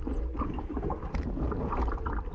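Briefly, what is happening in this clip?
Wind buffeting a bike-mounted action camera's microphone with a steady low rumble, over the rattle of a mountain bike descending a rocky trail: tyres crunching on loose stones and many sharp clicks and knocks from the chain and frame.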